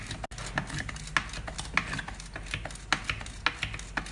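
A wire whisk beating cake batter by hand in a steel bowl, with a steady stream of quick clicks and taps, a few each second, as the wires knock against the bowl.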